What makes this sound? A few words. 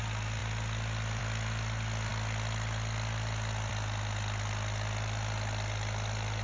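tractor engine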